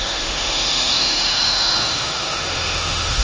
Sound effects > Objects / House appliances
AERORadio-Blue Snowball Microhpnoe, CU Helicopter, RC, Start, Flying, Some Wind Noises, Shut Off Nicholas Judy TDC
An RC helicopter start, flying around with some muffled wind noises and shut off.
around, Blue-brand, Blue-Snowball, fly, helicopter, muffled, rc, shut-off, start, whoosh, wind